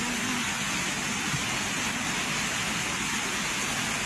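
Steady rushing noise of a muddy flash-flood torrent carrying debris, mixed with heavy rain.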